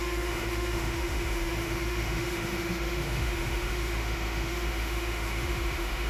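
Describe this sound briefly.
Makita 700C router spindle on a CNC machine running at a steady speed while milling the final cutout, a constant whine with a low rumble underneath. Faint rising and falling tones come and go as the machine's axes move.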